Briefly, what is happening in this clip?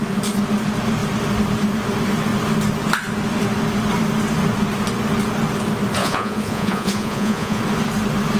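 Commercial deep fryers full of frying chicken, giving a steady hiss over a low mechanical hum.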